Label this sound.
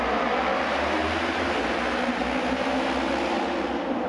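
racing motorcycle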